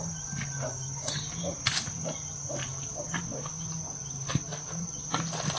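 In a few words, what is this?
insect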